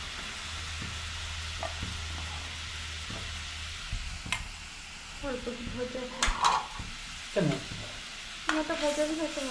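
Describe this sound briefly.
Food going into hot oil in a pan.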